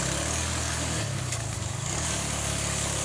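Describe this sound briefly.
The engine of a small vehicle running steadily while travelling, with steady wind and road hiss.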